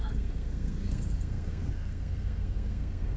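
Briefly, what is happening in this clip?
Car cabin noise while driving on a wet road.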